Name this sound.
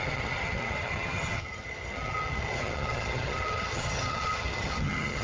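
cat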